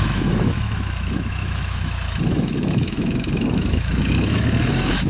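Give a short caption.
Kubota compact tractor's diesel engine working as its front blade pushes dirt, the engine note rising and falling again and again as the load comes and goes.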